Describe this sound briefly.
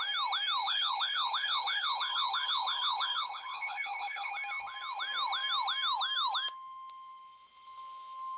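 Several weather alert radios sounding their alarms at once for a severe thunderstorm warning.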